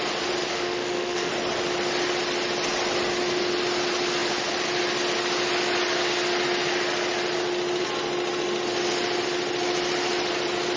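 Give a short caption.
Concrete pole production machinery running steadily.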